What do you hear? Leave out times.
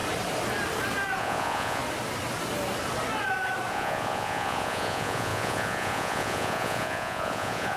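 Spectators shouting and cheering, many voices calling out over one another, over a steady wash of splashing water from freestyle swimmers racing.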